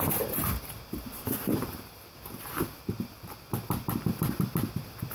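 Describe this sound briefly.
Golden retriever ripping and chewing an empty cardboard tissue box: irregular cardboard crunches, tears and rustles in quick clusters.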